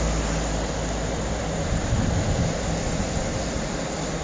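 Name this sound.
vehicle engine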